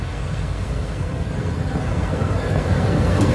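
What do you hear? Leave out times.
Arriva class 845 Regio-Shuttle diesel railcar train running past close alongside the platform.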